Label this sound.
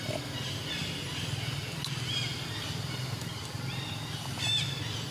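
animal calls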